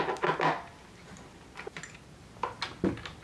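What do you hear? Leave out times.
Handling noise of hard plastic objects: scattered light clicks, taps and knocks.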